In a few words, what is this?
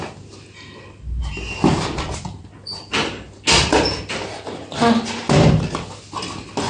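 gift wrapping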